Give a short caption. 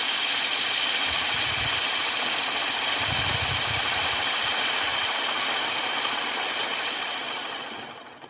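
Afac Mega Sol firework sun wheel (60 g net explosive) spinning and hissing loudly as its drivers spray sparks.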